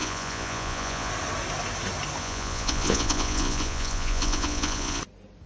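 Kitten sucking on its own paw: faint small wet clicks over a steady hiss, cutting off abruptly about five seconds in.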